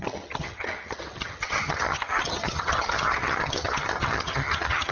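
Audience applauding: a few scattered claps at first, thickening into full, steady applause from many hands after about a second and a half.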